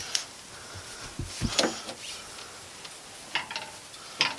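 A few short knocks and rubbing sounds of hands working rubber transmission cooler lines and plastic trim around a truck's radiator.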